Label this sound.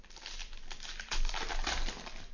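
card pack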